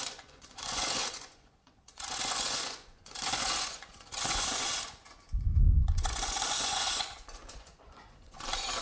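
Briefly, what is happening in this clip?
Hand-operated chain hoist being pulled to lift a heavy casting.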